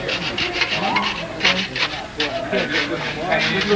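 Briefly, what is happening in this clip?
Workers talking in the background at an outdoor building site, with short scrapes and knocks of shovels in sand and gravel scattered throughout.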